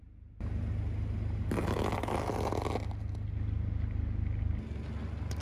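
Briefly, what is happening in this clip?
A car tyre crushing objects in turn, with cracking and crunching.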